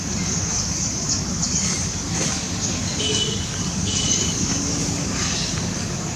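Forest insect chorus: a steady high-pitched buzzing that swells and fades over a low rumble, with a faint short chirp or two around the middle and one sharp click near the end.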